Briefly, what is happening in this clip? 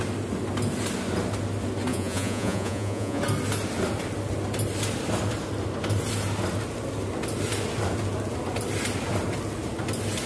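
Fully pneumatic collar-type vertical form-fill-seal packing machine with a volumetric cup filler running.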